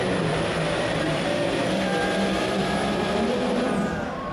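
Pro Stock pulling tractor's turbocharged diesel engine running flat out under the load of the weight sled, loud, with a high turbo whine on top. Near the end the whine drops away quickly and the engine note falls as the throttle is cut at the end of the pull.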